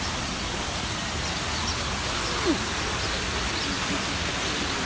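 Steady splashing hiss of a fountain's falling water, with faint bird chirps and one short falling note a little past halfway.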